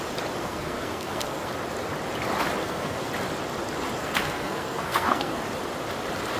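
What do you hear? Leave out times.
Stream water rushing steadily in a fast current.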